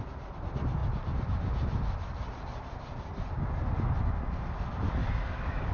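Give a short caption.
Oxidation-remover wipe scrubbed back and forth over a badly oxidized, rough plastic headlight lens: a continuous scratchy rubbing.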